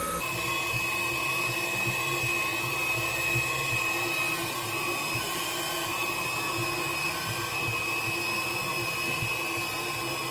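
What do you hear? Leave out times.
Hutt DDC55 window-cleaning robot running on the glass, its suction fan motor giving a steady whine.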